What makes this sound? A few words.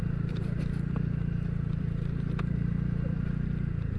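scooter engine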